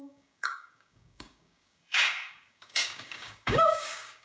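Five body-percussion 'plouf' hits, about one every three-quarters of a second, getting louder toward the end. A short rising cry comes with the last and loudest hit.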